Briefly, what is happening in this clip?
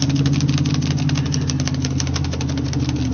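Rapid tapping of a foam sponge dauber pouncing ink through a plastic stencil onto paper. Under it.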